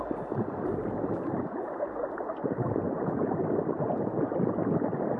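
Water gurgling and sloshing, a steady churning noise.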